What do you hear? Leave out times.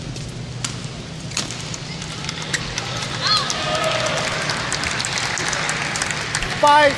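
Badminton rackets striking a shuttlecock in a rally.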